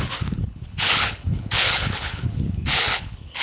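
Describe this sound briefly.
Shelled peanuts rattling and swishing as they are shaken and tossed on a flat woven bamboo winnowing tray.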